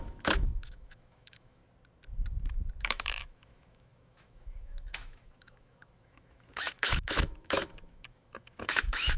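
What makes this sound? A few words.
cordless drill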